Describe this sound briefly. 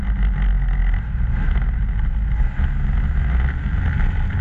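2014 Ski-Doo MXZ 600 snowmobile running at a steady cruise, its engine and track noise holding with little change.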